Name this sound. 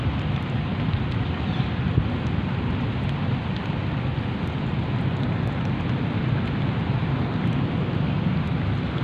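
ambient noise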